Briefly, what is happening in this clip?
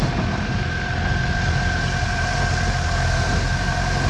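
Suzuki GSX-S750's inline-four engine idling steadily, picked up by a chin-mounted helmet camera.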